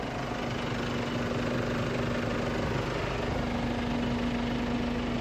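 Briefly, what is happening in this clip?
Hyundai Tucson's 2.0 VGT turbo-diesel engine idling steadily under the open hood.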